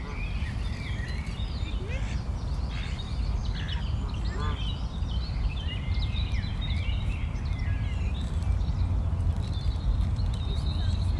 Soundscapes > Nature
A recording at RSPB Sandwell Valley, Birmingham. Morning.
ambience, birds, field, recording, rspb